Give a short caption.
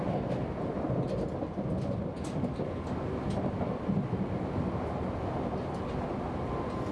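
Kintetsu Minami-Osaka Line train running, heard from inside the passenger car: a steady rumble of wheels on rail with a faint steady hum and a few light clicks.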